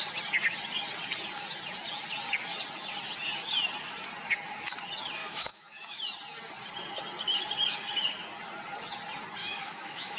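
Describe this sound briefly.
Assorted small birds chirping and calling in a forest background chorus over a steady faint drone, with scattered sharp clicks.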